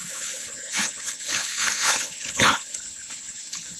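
Footsteps and rustling through undergrowth on a rocky slope, a few short scuffs and brushes about a second in and over the next second and a half, over a steady background hiss of running water.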